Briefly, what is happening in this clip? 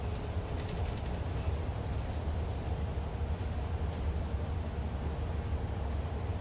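Steady low rumble of a city transit bus under way, heard from the front of its cabin: engine and road noise.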